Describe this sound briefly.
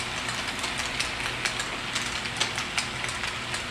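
Model train freight cars rolling past on layout track: a dense, continuous patter of tiny clicks as the small metal wheels run over the rail joints, over a light rolling hiss.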